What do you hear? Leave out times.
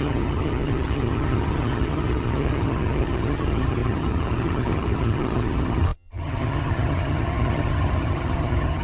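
Steady, loud low engine rumble with a constant hum from a vessel close by, mixed with wind and water noise.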